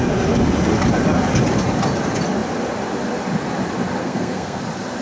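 Tram running along the track, heard from on board: a steady rumble of wheels on rails with a few faint clicks, easing off somewhat after about two seconds.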